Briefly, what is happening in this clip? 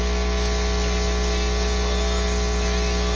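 Steady low electrical hum, like mains hum, with a layer of fainter steady buzzing tones above it and no change or events.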